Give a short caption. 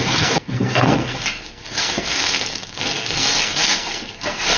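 Clear plastic wrapping crinkling and rustling as it is pulled off a lawnmower's metal handlebar tubes.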